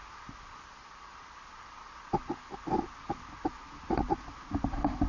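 Muffled sound picked up by a camera under shallow water: a faint low rumble, then from about halfway through an irregular run of soft knocks and clicks.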